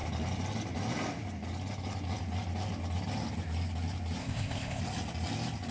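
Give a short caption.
Drag car engines running at a steady, deep idle, with voices mixed in.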